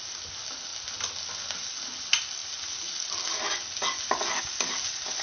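Spice paste of ginger, garlic, turmeric and chilli sizzling in hot mustard oil in a nonstick frying pan, being fried to cook off its raw smell. A plastic spatula scrapes and stirs the paste, in quick repeated strokes from about halfway through.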